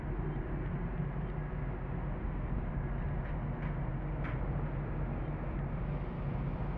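Steady low rumble of a ro-ro passenger ferry's engines under way, heard from the open deck.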